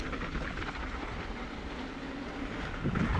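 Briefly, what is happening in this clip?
Mountain bike riding fast down a dirt trail: tyres rolling over dirt and gravel, the bike rattling and clattering over bumps, over a steady rushing noise.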